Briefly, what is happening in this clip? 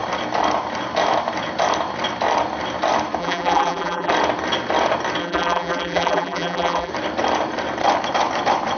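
Rhodes 7-inch metal shaper running.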